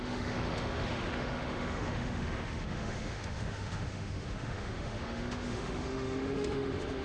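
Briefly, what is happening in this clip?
Can-Am Maverick X3 side-by-side driving on a dirt trail, its turbocharged three-cylinder engine running under steady throttle over a constant rush of wind and tyre noise.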